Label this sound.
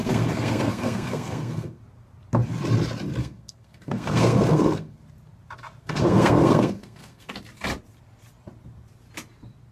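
trowel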